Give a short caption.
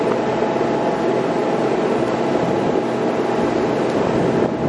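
Inter-island shuttle boat's engine running steadily under way, a constant drone mixed with a steady rushing noise.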